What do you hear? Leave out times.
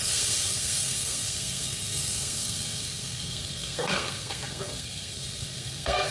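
Butter melting and sizzling in a hot nonstick frying pan, the sizzle building as the pan heats and the butter foams.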